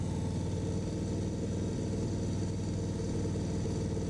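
A 2014 Harley-Davidson Softail Slim's air-cooled V-twin engine runs steadily at low, even road speed on a gravel road, heard from the rider's seat with a steady hiss of wind and road noise.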